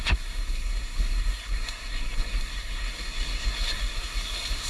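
Wind rumbling on the microphone over small waves washing, with a single sharp knock about a third of a second in.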